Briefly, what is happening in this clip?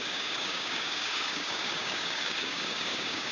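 Running noise of a ride-on miniature steam train on a raised track: a steady rumble and clatter of the riding car's wheels on the rails, with wind on the microphone.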